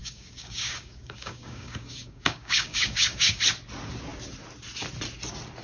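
A hand rubbing a freshly applied strip of kinesiology tape down onto bare skin to set the adhesive. Soft scuffing, then a quick run of about seven brisk rubbing strokes between about two and a half and four seconds in.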